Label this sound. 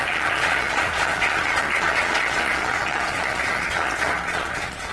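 applause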